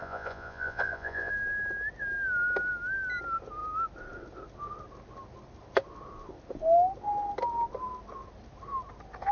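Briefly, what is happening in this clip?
A person whistling a slow tune, long held notes that drift from high down to lower ones.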